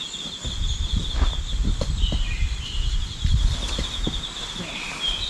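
Tent fabric rustling and knocking as a tent is lifted and spread, a low rumble starting about half a second in and easing off near the end. Under it runs a steady, fast-pulsing high insect trill.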